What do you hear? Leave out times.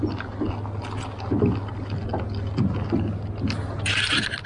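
Fishing reel being cranked while a hooked walleye is reeled in toward the boat: irregular small ticks and scrapes over a steady low hum.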